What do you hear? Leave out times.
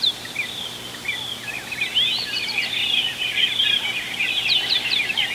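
A dense chorus of birds chirping and calling, many short quick notes overlapping without a break.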